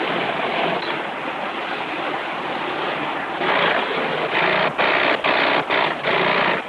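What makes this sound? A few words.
sewing machine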